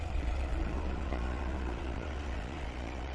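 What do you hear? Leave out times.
Al-Ghazi tractor's diesel engine running steadily under load, pulling a five-tine cultivator through dry soil.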